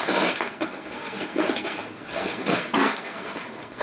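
Fabric straps being pulled loose and a cardboard box sliding out of a plastic carry case: a few short scraping, rustling bursts, the loudest about three seconds in, and a sharp click near the end.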